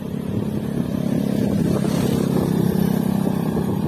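A motorbike overtaking at close range, its engine drone swelling to a peak about two to three seconds in and easing slightly as it pulls ahead.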